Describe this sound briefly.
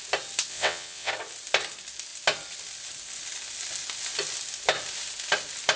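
Sliced onions sizzling in oil on a stovetop griddle, with a metal bench scraper clicking and scraping against the griddle surface again and again as the onions are tossed and spread.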